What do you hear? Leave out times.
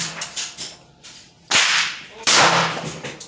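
.38 Super semi-automatic pistol firing a long string of loud shots, irregularly spaced, each with a short ringing echo.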